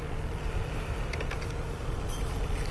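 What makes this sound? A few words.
fishing reel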